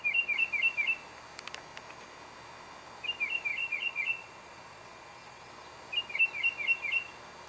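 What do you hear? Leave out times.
A songbird singing.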